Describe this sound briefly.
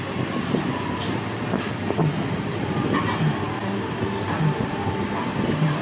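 Diesel engine of an amphibious long-reach excavator running as the boom works, a steady rumble with several louder swells of noise rising and falling, and voices in the background.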